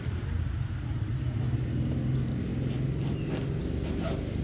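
Steady low rumble, with a few faint clicks about three to four seconds in.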